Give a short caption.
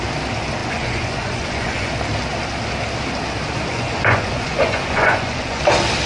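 Curry gravy simmering in an aluminium pot with a soft, steady sizzle.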